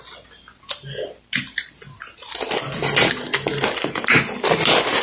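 Close-up eating sounds: scattered clicks and crackles of chewing and handling food. They are sparse at first and thicken from about halfway, with a few sharp louder clicks.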